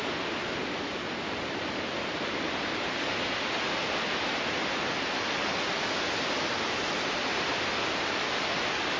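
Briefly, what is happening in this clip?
Great Falls on the Androscoggin River running high.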